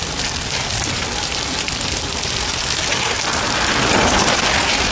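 A stick of chalk scraping across wet, rough asphalt in drawing strokes, with a broader scrape about three and a half seconds in, over a fine steady crackle.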